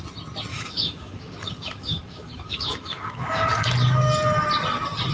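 Small birds chirping throughout. About halfway through, the handle of a freshly cleaned and greased Fugu Tora 4000 spinning reel is cranked, giving a steady low whir that is described as very smooth.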